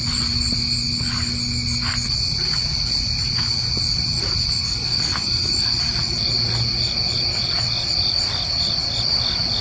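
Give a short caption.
Crickets and other night insects chirping.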